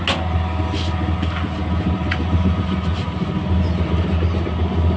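Fresh leaves being handled and pulled from their stems: one sharp snap about a third of a second in, then a few fainter crackles, over a steady low hum.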